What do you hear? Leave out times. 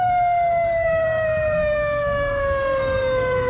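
Fire truck siren sounding while the rig drives.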